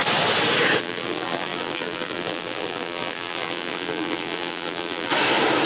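Steady outdoor background noise, an even hiss and low rumble, with a few faint ticks and short faint chirps.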